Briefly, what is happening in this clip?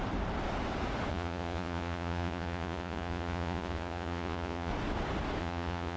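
Steady rushing noise of flowing water.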